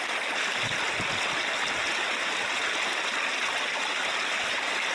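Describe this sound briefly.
Upland mountain stream rushing and splashing over rocks in a steady hiss.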